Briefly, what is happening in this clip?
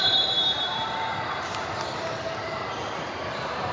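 Basketball game in a gym: steady crowd chatter and echoing hall noise, with a few ball bounces.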